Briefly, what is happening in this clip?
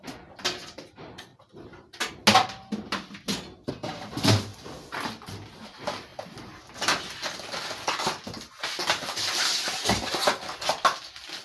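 Irregular clatter, knocks and rustling of a computer keyboard, mouse and cables being handled and connected under a shop counter.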